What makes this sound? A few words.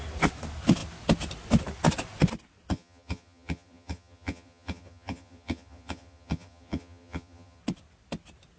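hoe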